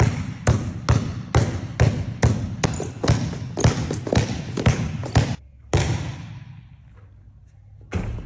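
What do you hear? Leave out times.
A basketball bouncing on a gym floor, with a few scattered bounces and two loud hits that echo through the hall as the ball strikes the rim on warm-up shots.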